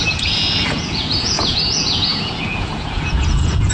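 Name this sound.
birds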